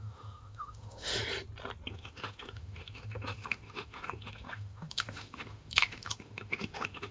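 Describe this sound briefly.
Close-miked chewing and crunching of breaded cheese pork cutlet and curry rice, with scattered sharp clicks of a metal spoon in the plastic bowl, over a steady low hum.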